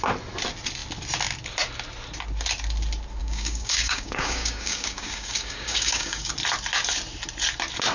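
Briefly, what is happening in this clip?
Lure packaging being pried open by hand: the card backing and plastic crinkling and tearing, with scattered sharp clicks and snaps.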